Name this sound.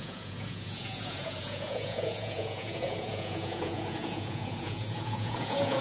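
pouring water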